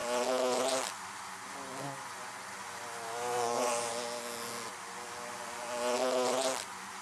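Honeybees buzzing at a hive entrance: a steady, pitched hum of many bees. Three times the buzz swells louder and fades: about half a second in, mid-way, and near the end.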